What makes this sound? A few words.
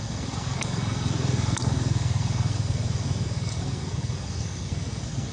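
traffic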